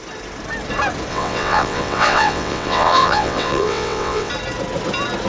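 Geese honking: a run of overlapping calls that is busiest in the first half, then one longer, lower call about three and a half seconds in.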